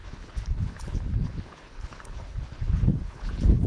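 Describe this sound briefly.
Footsteps of a person walking along a dirt track.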